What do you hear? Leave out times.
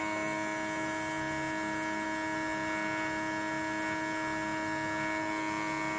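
A steady electrical hum made of several fixed tones, held evenly at a low level.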